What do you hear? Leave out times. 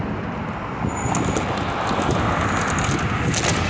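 Road traffic passing alongside, with steady wind noise on the microphone from riding an electric bicycle.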